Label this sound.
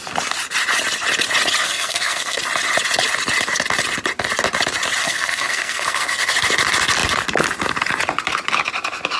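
cardboard box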